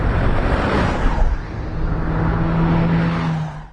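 Road traffic: vehicles driving past on asphalt, tyre and engine noise, with a steady low engine hum in the second half, fading out just before the end.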